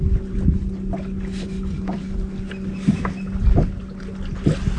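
Steady electric hum of a bass boat's bow-mounted trolling motor running, with low gusts of wind on the microphone and a few small knocks.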